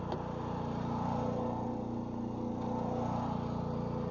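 Truck-mounted pressure washer skid's engine running steadily at a constant speed.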